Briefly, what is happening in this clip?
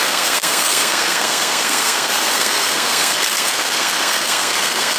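Nylon dome tent being handled and set up.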